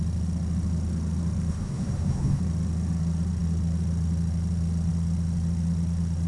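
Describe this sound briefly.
Ikarus C42 microlight's engine and propeller droning steadily in cruise, heard from inside the cockpit, a low even hum with no change in pitch.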